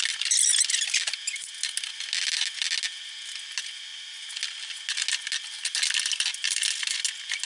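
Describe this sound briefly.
Scattered clicks, knocks and squeaks of pine boards being handled and glued edge to edge into a tabletop.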